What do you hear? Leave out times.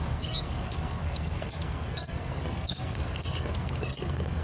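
Buffy hummingbird singing.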